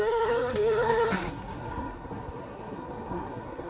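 Motorcycle engine revving, its pitch rising steadily for about a second and a half, then giving way to a steady rush of wind and road noise.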